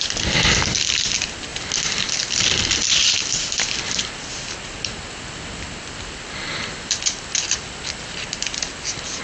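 Trading cards being handled: faint rustling and sliding of card stock in short bursts over the first four seconds, a single tick about five seconds in, then a few light ticks near the end.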